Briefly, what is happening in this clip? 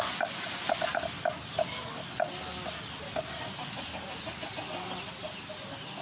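Cleaver chopping garlic on a wooden chopping board.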